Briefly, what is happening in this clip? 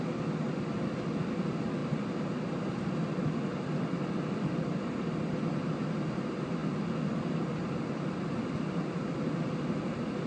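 Steady cabin noise inside an Airbus A320 in flight after take-off: the even drone of the engines and rushing airflow, with a faint steady hum, unchanging throughout.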